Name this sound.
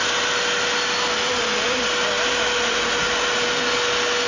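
air blower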